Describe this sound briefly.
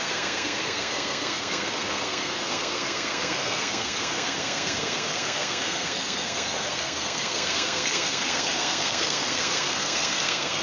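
Steady rush of water running over the overflow edge of an infinity pool.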